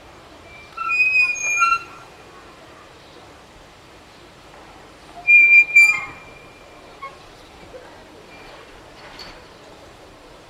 Masts of flags singing iwith a small brise on a hot sunday @ Pavilhão Multi-usos, Oriente, Lisboa. Recorded with a zoom H5 internal mics (XY stereo 90°).
24 May 2020, ~19:00